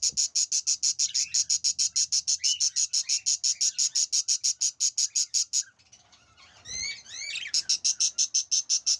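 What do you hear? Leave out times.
Budgies chirping and squeaking in a wire cage.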